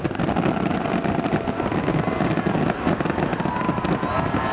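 Fireworks display at full barrage: many aerial shells bursting and crackling at once in a dense, unbroken run of bangs.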